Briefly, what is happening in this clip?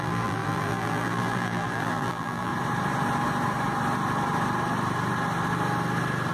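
Hero Maestro Edge scooter's single-cylinder four-stroke engine idling steadily.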